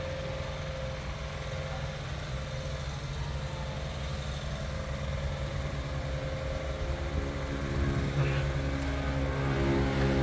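A rice combine harvester's engine idling steadily: an even low rumble with a faint steady whine above it, growing louder over the last few seconds.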